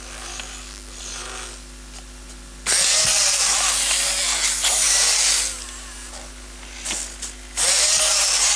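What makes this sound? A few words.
robot dog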